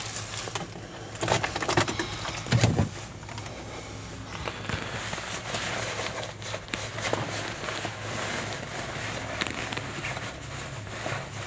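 Handling noises inside a parked car with the engine off: a few knocks about one and two and a half seconds in, and small clicks and rustles over a faint low steady hum.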